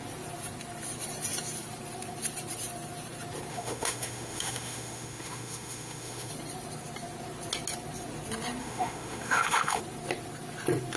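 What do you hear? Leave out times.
Plastic case of a round water leak sensor being handled.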